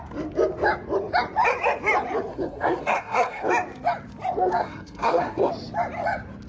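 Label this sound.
dog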